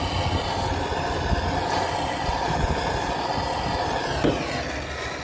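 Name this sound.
propane torch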